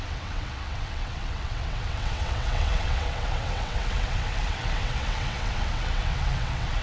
all the mornings of the ... - aug 26 2013 monday 07:18
Maribor, Slovenia